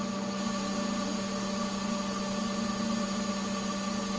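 A steady machine hum with several fixed tones, like a motor running, with no distinct handling sounds.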